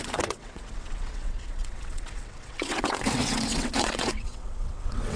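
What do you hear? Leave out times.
A string of short clips of objects crushed under a car tyre: hard plastic cracking and breaking, and soft, wet things squishing and splattering. Each clip cuts off abruptly.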